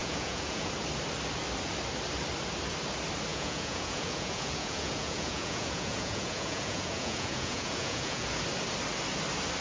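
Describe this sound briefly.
Water of a large artificial waterfall pouring down rock faces and splashing into the pool below.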